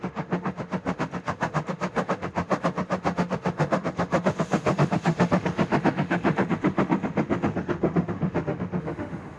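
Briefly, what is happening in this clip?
Steam locomotive working a heavy freight.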